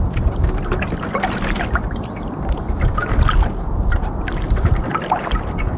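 Water lapping and trickling against a gliding canoe's hull, with many small splashes and drips, over a low wind rumble on the microphone.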